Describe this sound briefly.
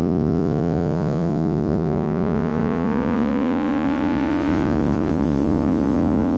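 Motorcycle engine pulling steadily.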